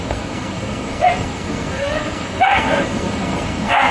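A few short, high-pitched animal calls: one about a second in, a faint thin whine around two seconds, a louder call near three seconds, and another at the very end.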